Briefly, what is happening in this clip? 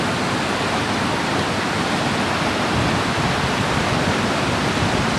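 Steady rushing roar of the waterfall inside Smoo Cave, where the burn plunges into the cave's inner chamber.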